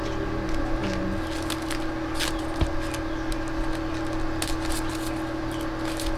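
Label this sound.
scissors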